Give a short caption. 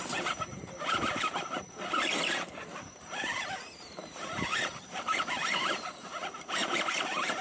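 Electric RC rock crawler's motor and geartrain whining in short, irregular bursts of throttle as its tyres scrabble and grind on crumbly sandstone, with a thin steady high tone underneath.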